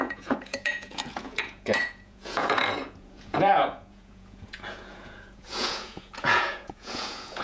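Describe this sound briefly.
A muddler pounding lime and sugar in a drinking glass, giving irregular knocks and clinks against the glass.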